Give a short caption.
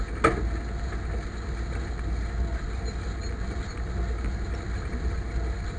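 IMT 539 tractor's three-cylinder diesel engine running steadily under load, pulling a harrow.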